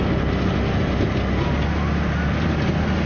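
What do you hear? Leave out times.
Valtra T174D tractor's six-cylinder diesel engine running steadily under load as the tractor drives with its front snow plough.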